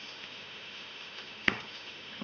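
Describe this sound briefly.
Hot oil sizzling in a stainless steel wok as balls of seasoned minced beef fry in it.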